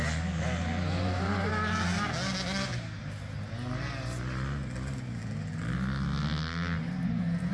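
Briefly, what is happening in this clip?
Off-road motorcycle engines revving and passing on a dirt track, the pitch rising and falling with each throttle change.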